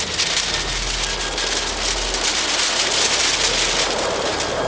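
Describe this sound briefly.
Soundtrack effect.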